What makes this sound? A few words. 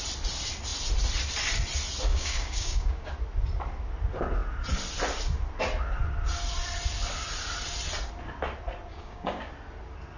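spray can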